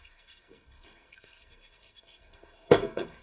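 Fork working flour and liquid in a stainless steel mixing bowl, quiet at first. About two and a half seconds in comes a loud metallic clatter of the fork knocking against the bowl, several strikes within half a second.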